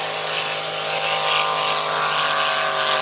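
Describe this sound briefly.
Drag boat engine at full throttle during a run: a loud, steady engine note that grows louder.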